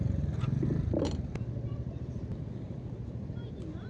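A scooter's hinged seat being swung down over the under-seat storage and shut with a short thud a little over a second in, over a low rumble.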